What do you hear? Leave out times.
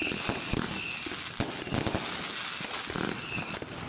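Fireworks crackling and banging without a break, many shots going off at once.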